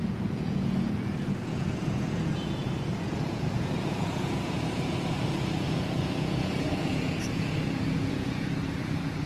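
A low, steady mechanical hum that holds level with no breaks.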